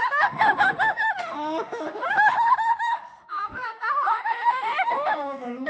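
Several people laughing together in quick, high-pitched giggles; a lower voice joins in near the end.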